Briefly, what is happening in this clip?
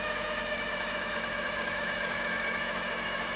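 The DROTT excavator's diesel engine turning over on its starter.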